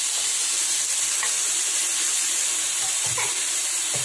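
Grated carrot and chopped onion sizzling in oil in a nonstick frying pan, stirred with a wooden spatula. The sizzle is a steady hiss, with a few light knocks of the spatula against the pan.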